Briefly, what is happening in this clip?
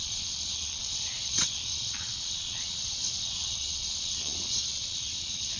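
Steady, high-pitched chorus of insects such as crickets at dusk, with a low rumble underneath and a few faint clicks.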